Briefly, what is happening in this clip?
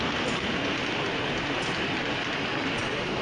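Steady noise of a busy exhibition hall, with an H0 model freight train of tank wagons running along the layout's track.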